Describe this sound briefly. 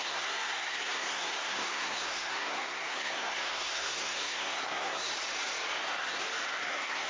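1/8-scale brushless electric RC buggies running on a dirt track: a steady whir of motors and geared drivetrains, with faint whines that rise and fall as the cars speed up and slow down.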